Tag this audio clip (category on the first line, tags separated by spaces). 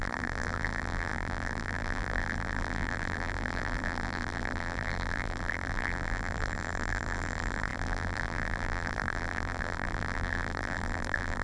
Soundscapes > Nature
phenological-recording raspberry-pi